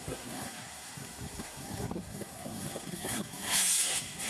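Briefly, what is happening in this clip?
Dirt bike engines running and revving.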